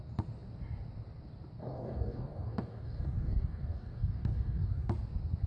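A basketball bouncing on an outdoor hard court: about six separate sharp bounces at uneven spacing, over a steady low rumble.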